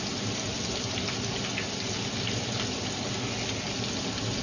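Flour-coated chicken drumsticks frying in hot oil in a skillet: a steady sizzle with scattered small pops.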